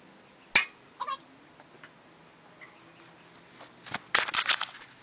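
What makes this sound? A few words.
pellet impact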